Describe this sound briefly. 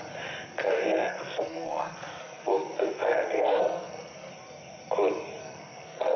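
A man talking in short phrases, with a steady high-pitched hiss behind him.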